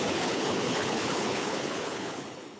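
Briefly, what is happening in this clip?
Creek rapids and a small waterfall.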